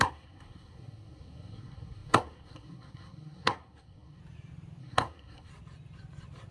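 Steel cleaver chopping through skinned snake into a thick wooden chopping block: four sharp chops, spaced one to two seconds apart.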